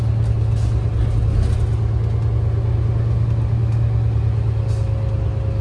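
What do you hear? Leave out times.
Interior ride noise of a New Flyer XD40 Xcelsior diesel transit bus under way: a steady low engine and road rumble with light rattles.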